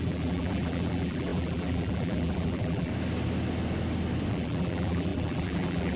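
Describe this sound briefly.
Steady drone of a light aircraft's piston engine and propeller, heard inside the cockpit of a Scottish Aviation Bulldog trainer in level flight.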